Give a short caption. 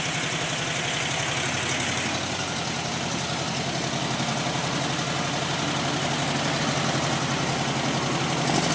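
Porsche 356 air-cooled flat-four engine with twin carburettors, idling steadily while it is being tuned.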